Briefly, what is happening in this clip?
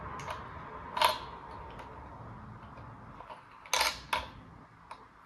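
A few sharp clicks and taps of small plastic toy pieces being handled and unboxed, over a steady faint hiss.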